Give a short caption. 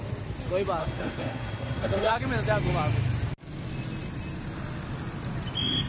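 Street traffic at a busy road junction.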